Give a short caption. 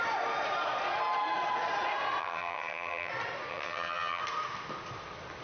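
Ice hockey play echoing in a large, mostly empty rink: players' and onlookers' voices calling out, with scattered knocks of sticks and puck against the boards.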